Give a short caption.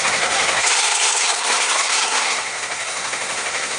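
Tractor engine running steadily with a rattly, knocking clatter while driving a tractor-mounted branch logger. The low rumble drops away and comes back several times.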